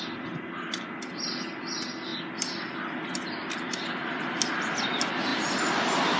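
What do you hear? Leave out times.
Small songbirds chirping and twittering in short high calls over a steady outdoor background hum.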